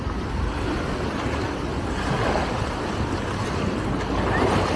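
Shallow sea water washing and lapping around a wader, with wind rumbling on the microphone.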